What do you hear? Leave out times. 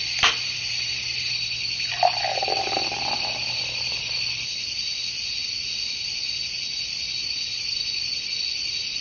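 Night insects (crickets and the like) chirping and trilling steadily.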